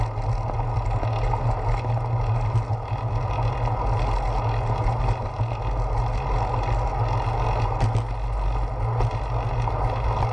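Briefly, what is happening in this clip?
Bicycle rolling over a concrete path, heard through a handlebar-mounted GoPro: a steady rumble of tyre and handlebar vibration with occasional short knocks.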